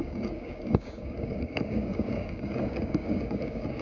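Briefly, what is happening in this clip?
Dog sled moving through deep fresh snow: a steady scraping rush of the runners and the team plowing through the snow, with occasional sharp clicks.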